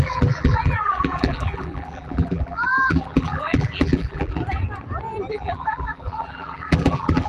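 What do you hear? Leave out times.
Aerial fireworks bursting in a string of sharp bangs, mixed with the chatter and calls of a large crowd of onlookers.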